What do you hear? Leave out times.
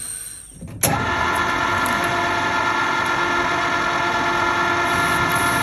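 A few sharp taps and knocks.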